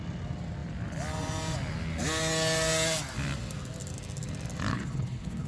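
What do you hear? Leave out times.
Dirt bike engines running: a steady low drone throughout.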